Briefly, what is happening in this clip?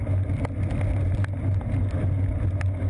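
Steady, loud low rumble from a seat-post-mounted GoPro Hero 2 in its housing, picking up road vibration and wet tyre noise as the bicycle rolls along a rain-soaked paved path.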